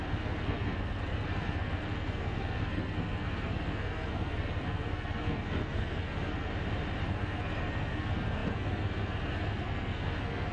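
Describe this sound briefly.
Ibara Railway diesel railcar heard from inside the car: a steady rumble of engine and wheels on rail.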